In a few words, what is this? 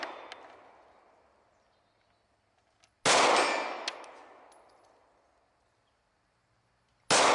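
pistol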